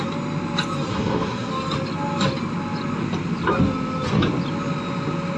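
JCB 3DX backhoe loader digging a trench: its diesel engine runs steadily with a thin whining tone over it. Several short knocks and clanks from the backhoe arm and bucket come through, the loudest about four seconds in.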